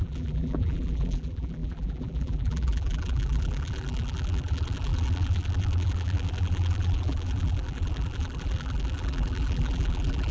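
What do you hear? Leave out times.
Small Cessna's single piston engine running at low power, heard from inside the cabin, as the plane rolls over a grass strip with scattered knocks and rattles.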